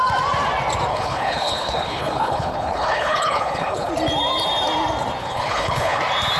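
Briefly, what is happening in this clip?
Volleyball play in a large indoor sports dome: many players and spectators calling out and chattering at once, with volleyballs being struck and bouncing on the courts and short high squeaks scattered throughout.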